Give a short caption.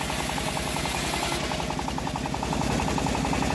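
A homemade bandsaw mill running and sawing lengthwise through a teak log.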